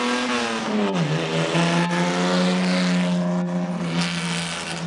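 1934 Riley MPH sports car driving past under power, its engine note dropping in pitch about a second in and then holding steady as the car pulls away.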